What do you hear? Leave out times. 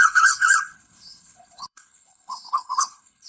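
A bird singing.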